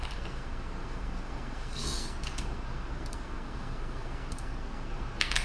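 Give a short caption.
Typing on a computer keyboard: short, irregular key clicks in scattered groups.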